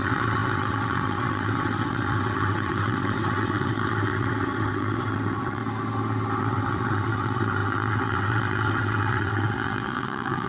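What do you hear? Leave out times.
New Holland 1545 combine harvester running steadily while it cuts and threshes rice: a constant engine note with the noise of the machinery over it.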